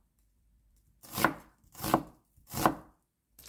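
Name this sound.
frying food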